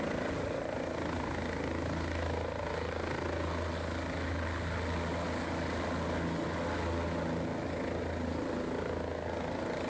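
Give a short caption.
A helicopter's rotor and engine running loud and steady close by as it lifts off and climbs away.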